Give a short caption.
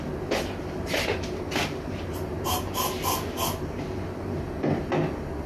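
Things being picked up and set down on a wooden desk while tidying.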